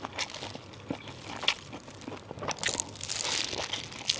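Close-up eating sounds: wet chewing and small mouth clicks on a big rolled flatbread stuffed with papaya shreds, with the crinkle of its plastic bag and plastic gloves. A fresh bite with louder crinkling comes about three seconds in.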